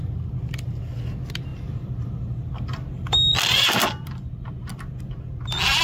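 Socket driver tightening the mounting screws of the air filter base on a Tecumseh small engine. The driver runs in two short loud bursts about two and a half seconds apart.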